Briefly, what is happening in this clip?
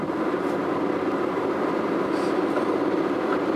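Car driving at highway speed, heard from inside: a steady drone of tyres and engine.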